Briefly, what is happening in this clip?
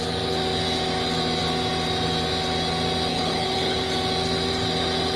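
Tractor engine running steadily under load, driving a hay tedder through cut grass.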